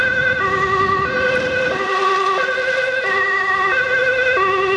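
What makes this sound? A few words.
ambulance siren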